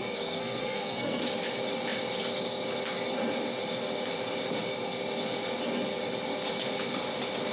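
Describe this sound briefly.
Mill City Roasters 1 kg drum coffee roaster running steadily, its rotating drum and fan giving a constant mechanical rattle and hum with scattered small clicks, the sound of coffee beans tumbling in the drum mid-roast.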